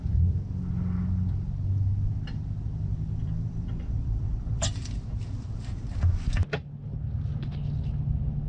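Gear oil being squeezed from a plastic bottle into a car's differential fill hole, with a few sharp crackles of the bottle partway through, over a steady low rumble and hum.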